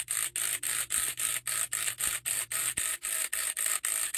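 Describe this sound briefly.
Cordless impact wrench turning the forcing screw of a ball joint press, hammering in rapid, even pulses as it presses a new bushing into a control arm.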